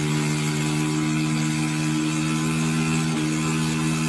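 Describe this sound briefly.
A boat engine held at high revs while towing a parasail from the beach.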